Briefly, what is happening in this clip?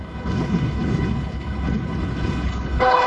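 Diesel freight locomotives passing.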